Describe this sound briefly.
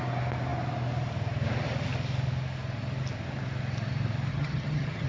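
Steady low hum of a running engine.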